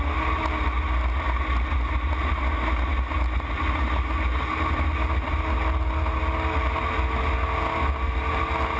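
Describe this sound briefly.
Racing tunnel-hull jet boat's engine running hard at racing speed, heard from the cockpit as a steady loud drone with a strong low rumble.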